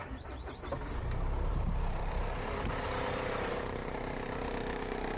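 2013 Isuzu NQR's diesel engine starting about half a second in, then settling into a steady idle, with one sharp click about two and a half seconds in.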